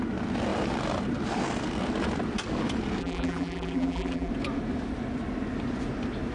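Steady car rumble heard from inside the cabin: engine and road noise, with a few short sharp clicks in the middle.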